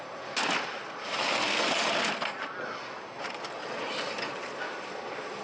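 Plastic fish crates loaded with snow crabs being handled: a knock about half a second in, then a louder scraping rattle for about a second as a crate is set down and shifted, with lighter clatter after.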